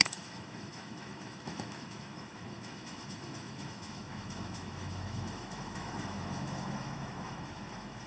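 A single sharp computer mouse click just after the start, then faint steady background noise with a low rumble that swells in the middle and fades.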